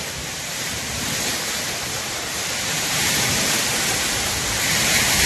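Steady rushing outdoor wind noise with no distinct events, slowly growing louder.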